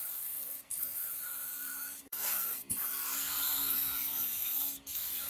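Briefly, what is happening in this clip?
Compressed-air paint spray gun hissing as paint is sprayed.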